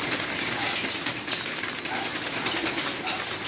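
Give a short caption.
A loft full of domestic pigeons cooing continuously, many birds overlapping, with a few brief sharp noises among them.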